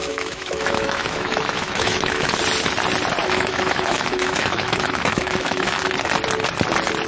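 Rain pattering on the fabric of a truck-bed tent, heard from inside as a dense, irregular patter of drops that thickens about a second in.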